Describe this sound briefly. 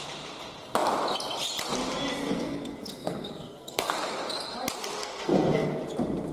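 Hand pelota rally.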